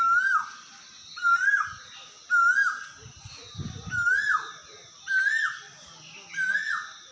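An animal's high-pitched call repeated six times, about once a second, each call rising and then dropping away sharply.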